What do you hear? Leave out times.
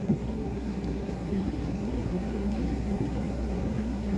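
Car driving slowly on wet streets, heard from inside the cabin: a steady low engine and tyre hum.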